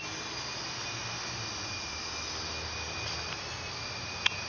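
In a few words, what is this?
RC helicopter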